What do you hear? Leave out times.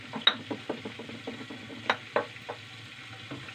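Pork frying in hot oil, a steady sizzle broken by scattered sharp pops and crackles of spattering fat.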